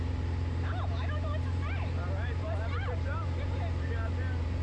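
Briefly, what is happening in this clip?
Steady drone of a small single-engine propeller plane's engine heard from inside the cabin, with indistinct voices talking over it.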